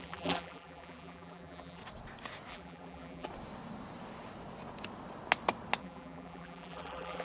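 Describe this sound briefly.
A man whispering close to the microphone in short phrases with pauses, with a few sharp clicks in between.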